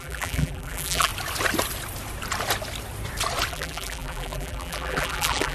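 Boots wading through shallow bog water and mud, with irregular splashing and sloshing steps.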